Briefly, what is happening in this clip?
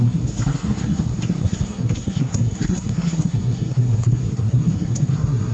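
Low, steady room rumble with a few faint, scattered clicks.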